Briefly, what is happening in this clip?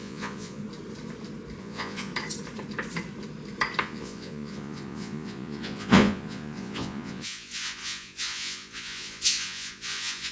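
Soy-sauce dressing being poured and stirred in a small glass bowl with a wooden spoon: scattered knocks and scrapes against the glass.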